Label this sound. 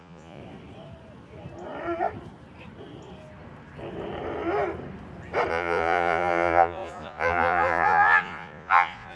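dog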